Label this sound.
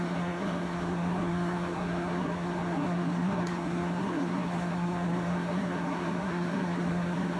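hum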